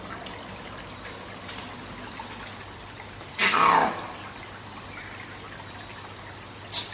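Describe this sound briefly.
Monkey screaming in rainforest ambience.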